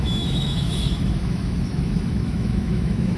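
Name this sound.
background rumble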